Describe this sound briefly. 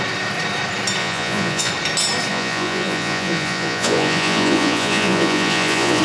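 Power hacksaw running, with a few clicks early on.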